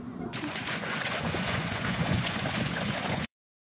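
Shoreline ambience: a steady rushing of wind and water, which cuts off abruptly into silence about three and a half seconds in. Before it, a muffled sound with a low hum ends about half a second in.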